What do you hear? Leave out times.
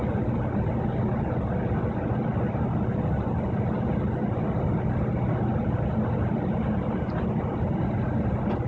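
Double-decker bus engine and road noise heard from inside on the upper deck.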